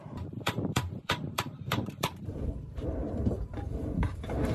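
Hand hammer striking a red-hot steel knife blade on an anvil, about nine sharp strikes at roughly three a second, stopping about two and a half seconds in. A low steady rumble follows, with one more strike near the end.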